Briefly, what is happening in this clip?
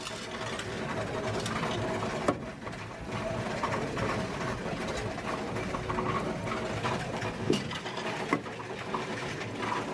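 Coinstar coin-counting kiosk working through a large load of loose change: a continuous dense rattling and clinking of coins as they are fed in and counted.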